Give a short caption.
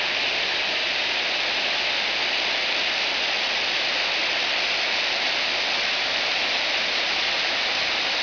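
Steady rush of a mountain creek running over rocks, an even hiss that does not change.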